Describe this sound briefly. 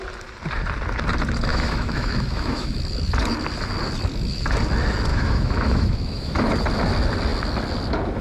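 Mountain bike riding down a trail, heard from a camera on the bike or rider: wind buffeting the microphone and the bike rattling and knocking over rough ground.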